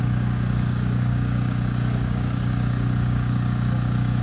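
An engine idling with a steady hum, cutting off suddenly near the end.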